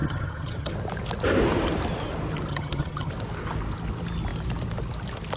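Lake water splashing and lapping against the hull of a small moving boat over a steady low rumble, with one louder splash about a second in.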